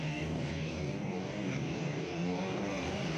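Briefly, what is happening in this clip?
Several motocross bike engines revving as they race, their pitch repeatedly climbing and falling.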